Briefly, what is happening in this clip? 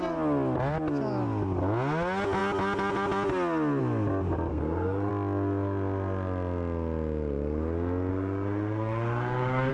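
Motorcycle engine revved up and down several times, its pitch rising and falling with the throttle.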